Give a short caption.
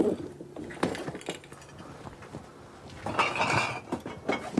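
Irregular clinks, knocks and rustling as cardboard boxes holding glass bottles are handled and shifted in a search, with two busier spells of handling.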